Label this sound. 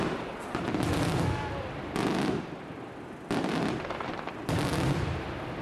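fireworks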